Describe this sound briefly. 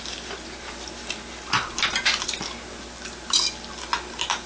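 Close chewing and crunching of crispy fried chicken eaten with the fingers: scattered short, crackly bites and clicks.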